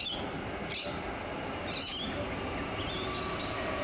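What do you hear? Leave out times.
A diesel railcar passes close by.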